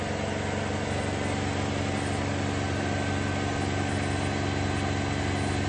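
Bosch Serie 4 front-loading washing machine on its final spin at the full 1400 RPM, giving a steady low hum. The hum drops in level near the end.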